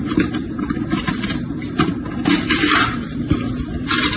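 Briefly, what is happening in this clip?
Comet powdered cleanser shaken from its can onto kitchen sponges: soft hissing bursts of falling powder, broken by a few sharp taps of the can.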